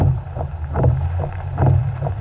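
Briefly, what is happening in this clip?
A car driving through floodwater in heavy rain, heard from inside the cabin.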